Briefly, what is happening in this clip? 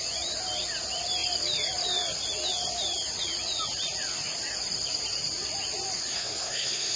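Crickets and other night insects chirping in a steady, high shrill trill.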